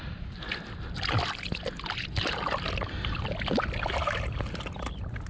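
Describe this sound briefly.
Rubber boots squelching through soft, wet tidal mud.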